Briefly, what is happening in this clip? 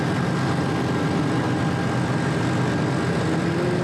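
Sports car engine on a timed autocross run, revving up and down through the course.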